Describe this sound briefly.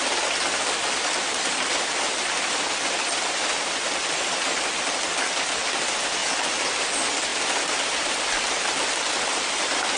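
Steady rain falling on a conifer's branches and the grass below: an even hiss dotted with many fine drop ticks.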